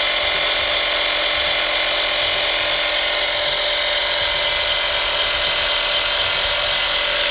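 DBPOWER 12V portable tyre-inflator air compressor running steadily under load as it pumps up a car tyre, switched off about seven seconds in, when it stops suddenly.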